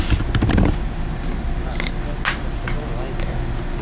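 Computer keyboard keystrokes while editing code: a quick run of key presses in the first second, then a few separate clicks, the sharpest about two and a half seconds in.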